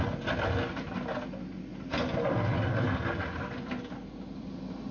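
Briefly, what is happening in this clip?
JCB 3DX backhoe loader's diesel engine running steadily under load while its backhoe bucket digs and breaks rock.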